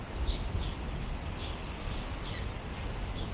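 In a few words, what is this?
crow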